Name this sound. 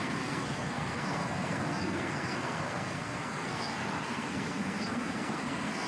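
bird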